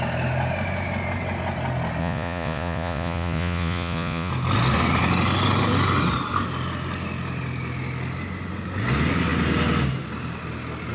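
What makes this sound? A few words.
truck engine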